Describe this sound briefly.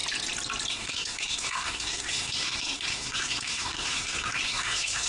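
A thin stream of running water splashing and dripping over a raw brain held in the hand as it is rinsed, with many small patters on the wet surface.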